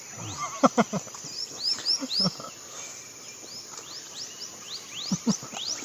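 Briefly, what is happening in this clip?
A wild animal calling in the forest: a long series of short rising chirps, repeated many times.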